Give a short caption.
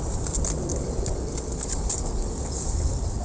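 Outdoor ambience: a steady low rumble with scattered short, high-pitched clicks and chirps.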